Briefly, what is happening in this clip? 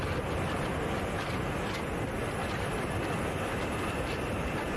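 Radio-controlled model A-10 jet in flight, heard from a camera under its fuselage: a steady rush of engine noise and airflow, with a faint steady high whine.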